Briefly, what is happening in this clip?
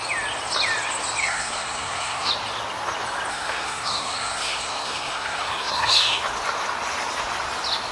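Birds chirping and calling, many short high notes and quick little whistled glides scattered throughout, over a steady outdoor background hiss.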